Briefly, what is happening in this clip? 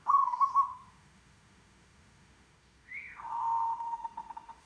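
Zebra dove (merbok) giving territorial challenge coos.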